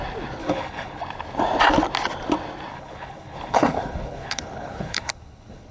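Handling clatter as a crappie goes into a wire fish basket hung on a rope: rustling with several sharp knocks and rattles, the loudest about one and a half seconds in, stopping suddenly a little over four and a half seconds in.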